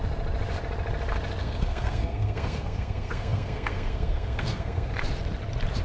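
Wind rumbling on the microphone over a faint, steady engine hum from a distant motor, with a few scattered light clicks.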